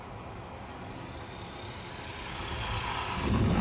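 Electric 450-size RC helicopter coming down in an autorotation: the rotor blades' whoosh grows louder as it nears and flares for landing, with a thin high whine slowly falling in pitch as the head speed bleeds off. Low rumbling buffeting builds in the last second as it reaches the ground.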